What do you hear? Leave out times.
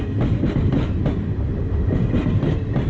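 DEMU passenger train passing at speed: a steady rumble of steel wheels on the rails with rapid, uneven clickety-clack as the wheels pass over the rail joints.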